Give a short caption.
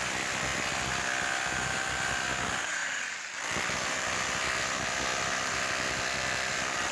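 NR Tools 1800 W electric rotary hammer chiselling concrete.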